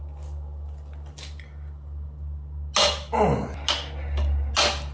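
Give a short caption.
Hand wrench on the motorcycle's front brake caliper mounting bolts: a few sharp metallic clicks.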